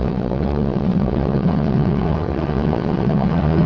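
Pickup truck engine running at low speed with tyres rolling over gravel, heard from inside the cab; a steady hum that strengthens slightly near the end.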